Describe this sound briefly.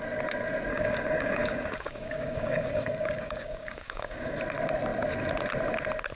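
Underwater sound picked up by a camera held below the surface while snorkeling.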